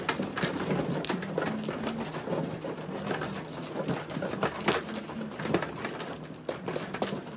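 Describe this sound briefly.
Mahjong tiles clacking.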